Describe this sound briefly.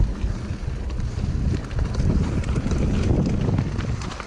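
Wind buffeting the microphone of a camera mounted on a mountain bike rolling along dirt singletrack: a steady low rumble with scattered light clicks and rattles from the bike.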